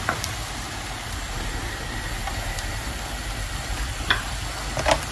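Rice in the pot sizzling and crackling faintly over the gas flame, with a few light clicks.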